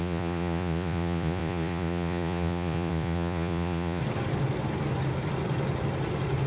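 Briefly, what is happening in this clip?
Combine harvester's diesel engine and machinery running steadily as it cuts wheat, heard from inside the operator's cab: a constant loud drone with a steady low hum.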